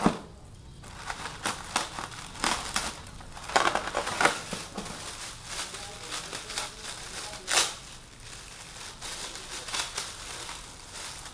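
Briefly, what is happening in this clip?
Plastic packaging rustling and crinkling as bagged drone parts are lifted out of their box and handled, with scattered clicks and knocks.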